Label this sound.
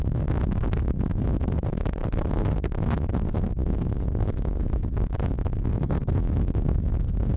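wind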